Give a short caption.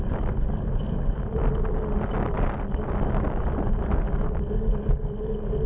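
Bicycle riding along a paved path, heard through a handlebar-mounted camera: steady rumble from the tyres, with many small rattles and knocks from bumps and a little wind on the microphone.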